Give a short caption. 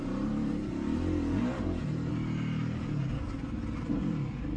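Dirt-bike engine being ridden hard on a motocross track, its revs climbing and falling over and over.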